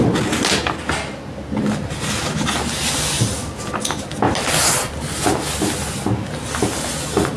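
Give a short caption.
Handling noises in a small room: irregular light clicks, taps and rustles of small objects being moved about.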